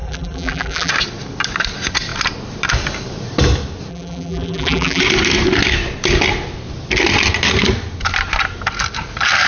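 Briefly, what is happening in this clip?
Die-cast toy cars handled in the hand: repeated small clicks, scrapes and metal-and-plastic clatter as a door is swung open and the cars are turned over, with some louder bursts of handling noise.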